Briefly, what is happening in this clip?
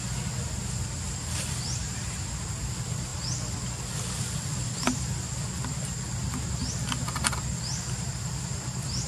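Outdoor ambience of insects.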